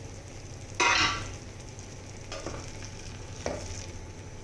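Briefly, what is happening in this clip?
Metal spoon stirring stuffed brinjals in a pan of gravy simmering on low flame: a faint sizzle with about six soft scrapes and clinks against the pan.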